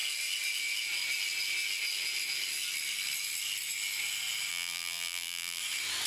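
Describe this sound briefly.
Handheld power grinder running steadily against a boat propeller blade: a continuous high whine with hiss.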